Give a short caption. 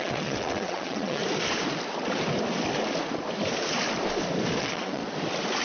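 Fast river current rushing and splashing around the legs of a person wading across the river, the water close to the microphone.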